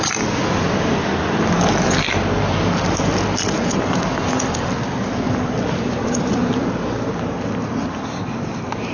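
Scattered light clicks and rustles, mostly from about one and a half seconds in, as a kitten bats, bites and rolls a plastic feathered ball toy on asphalt, over a faint outdoor background hush.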